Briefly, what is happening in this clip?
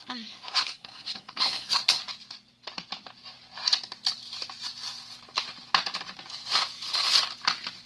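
A wrapper being torn and crumpled off a small toy box by hand, in an irregular run of rips and crinkles.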